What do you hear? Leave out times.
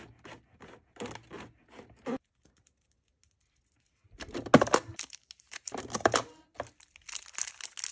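Crinkling of foil candy-bar wrappers mixed with clicks and knocks of a plastic toy vending machine being handled, in several louder spells with quieter handling between.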